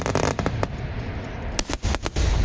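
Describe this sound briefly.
Fireworks barrage with many aerial shells bursting at once.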